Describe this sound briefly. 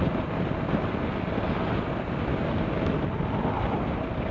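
A 2017 BMW R1200RT motorcycle under way at a steady speed, heard as an even rush of wind on the microphone with the bike's running noise beneath it.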